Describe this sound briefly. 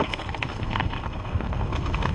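Hardtail mountain bike riding fast over dirt single track: wind rushing over the microphone as a steady low rumble, with the tyres on dirt and leaves and a constant run of sharp rattles and clicks as the bike jolts over bumps.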